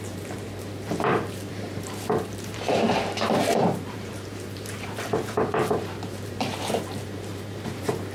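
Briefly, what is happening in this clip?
Irregular clicks and light knocks of hands working fish stuffing: fingers scooping mince out of a ceramic bowl and pressing it into a pike skin on a wooden cutting board, with a few quick runs of clicks.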